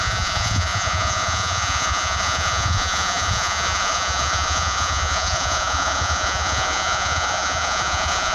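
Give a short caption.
Euro Ford 5880 tractor's diesel engine working under load, pulling a fully opened disc harrow through tilled soil. It is steady and grows gradually louder as the tractor draws closer.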